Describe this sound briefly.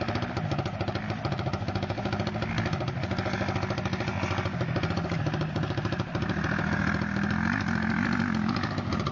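Small motorcycle engines running, their pitch rising and falling as they are revved.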